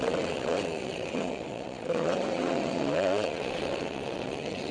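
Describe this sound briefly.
GasGas EC 250 enduro motorcycle engine heard from the bike itself, revving up and down over and over as the rider works the throttle through the bumps and turns of a dirt track.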